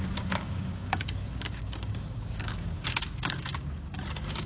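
Vinyl mobile home skirting panel being pulled out of its top trim rail: a string of irregular plastic clicks and snaps, over a steady low hum.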